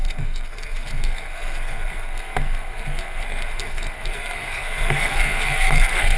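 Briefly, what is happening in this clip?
Downhill mountain bike clattering and knocking over rocks and roots at speed.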